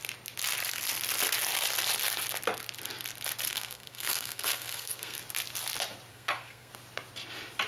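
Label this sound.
crinkle toy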